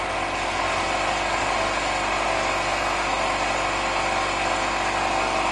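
Airbrush air compressor running steadily, a continuous motor drone with hiss, together with a heat gun blowing to heat-set the freshly sprayed paint.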